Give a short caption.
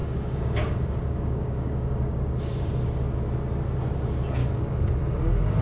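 NefAZ 5299 city bus heard from inside the passenger cabin: the engine runs with a heavy low rumble.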